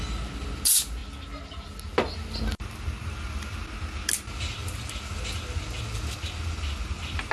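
A few sharp clicks of small metal parts and pliers knocking together as a spring-loaded valve assembly is handled, the loudest about half a second in, over a steady low rumble.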